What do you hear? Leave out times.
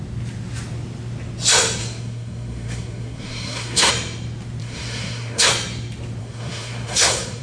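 Karate uniform snapping sharply with each block and strike.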